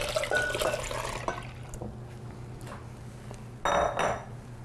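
Pineapple juice being poured into a container for about a second and a half. About four seconds in comes one sharp knock with a brief ring.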